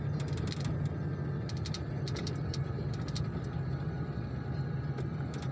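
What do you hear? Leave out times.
Steady engine and road noise of a moving open-sided jeep heard from inside, with many short rattling clicks from the vehicle body.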